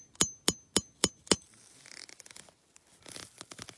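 A metal tent peg being struck into the ground: six quick ringing strikes about three a second. This is followed by scraping and rustling in dry grass as the peg is worked in.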